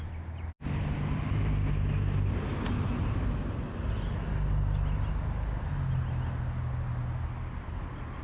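Low, steady engine drone with a slight shift in pitch partway through, heard after a brief dropout in the sound under a second in.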